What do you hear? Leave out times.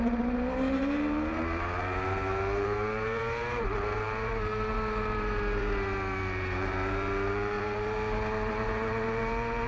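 A 600cc racing motorcycle's engine heard from onboard.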